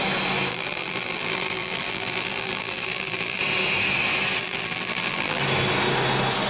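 Paper egg tray forming machine running with its vacuum pump: a loud, steady rushing hiss over a low hum.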